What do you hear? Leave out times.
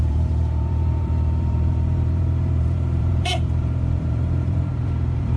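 Vehicle engine and road noise droning steadily inside a moving car's cabin.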